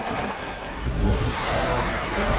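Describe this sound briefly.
Wind buffeting the microphone over small waves breaking and washing onto a pebble-and-shell beach, the rumble rising and falling in gusts.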